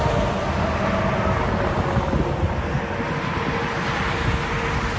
Sound effects > Vehicles
Sun Dec 21 2025 (14)
highway, road